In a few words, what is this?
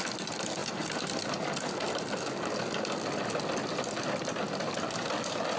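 ride-on toy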